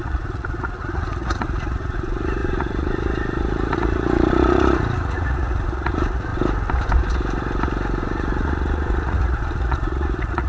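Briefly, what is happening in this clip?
A 125cc single-cylinder pit bike engine being ridden along a rough dirt trail.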